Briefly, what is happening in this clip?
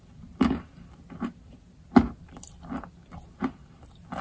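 Close-up bites and chewing of a large lump of soaked natural Valuyki chalk.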